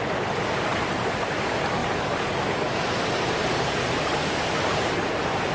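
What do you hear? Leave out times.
Garden fountain jets splashing into their basins: a steady rush of falling water.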